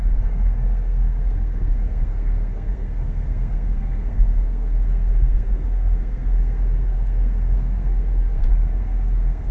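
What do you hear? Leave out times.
Car being driven, with a steady low rumble of engine and road noise.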